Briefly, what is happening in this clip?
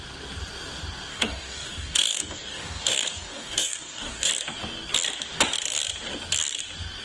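Ratcheting exhaust pipe cutter clicking in repeated bursts as its handle is worked back and forth, the cutter cutting around an exhaust pipe.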